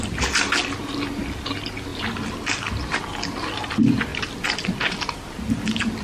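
Close-miked wet chewing and small slurps of spicy instant noodles, with many soft mouth clicks and a brief louder low sound about three and a half seconds in.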